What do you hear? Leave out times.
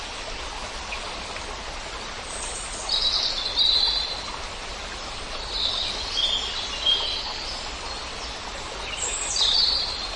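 Small birds chirping in short, scattered calls over a steady hiss.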